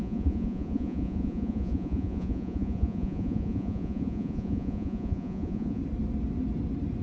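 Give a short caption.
Jet airliner's engines running at taxi power, heard inside the passenger cabin: a steady low rumble with a constant whine on top.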